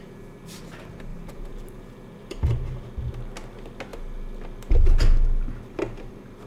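Small scattered clicks and ticks of a metal pry tool working at the plastic clips of an all-in-one PC's back case. There are two low, heavy thumps, about two and a half seconds in and a louder one about four and a half seconds in, as the machine is moved on the desk.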